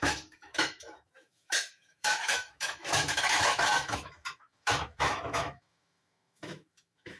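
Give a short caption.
Kitchen clatter of steel pots, lids and utensils being handled: a series of separate knocks and clinks.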